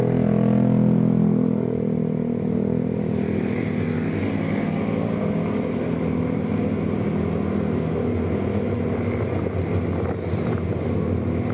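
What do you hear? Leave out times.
Motorcycle engine running while riding in traffic, mixed with steady wind and road noise.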